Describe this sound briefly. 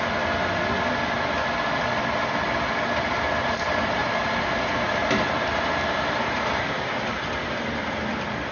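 Warner & Swasey turret lathe running, a steady mechanical din with several constant tones from the spindle and gearing.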